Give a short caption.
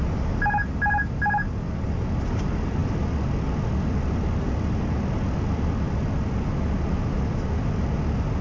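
Steady rush of airflow and engine noise heard from the cockpit of an Airbus A320 in flight.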